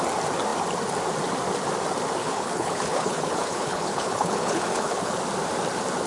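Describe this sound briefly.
Shallow rocky stream babbling over stones and small rapids, a steady rush of running water.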